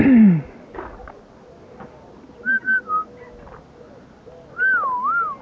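A person whistling: three short notes, then a longer wavering whistle that slides down near the end. At the very start there is a brief loud cry falling in pitch, which is the loudest thing heard.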